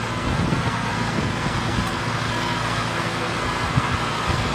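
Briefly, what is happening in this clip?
Compact tractor engine running as the tractor drives up carrying a steel frame on its loader, growing slowly louder as it nears.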